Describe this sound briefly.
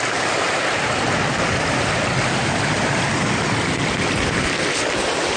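Footsteps on loose gravel and stones, heard as a few sharp clicks and crunches over a steady rushing background.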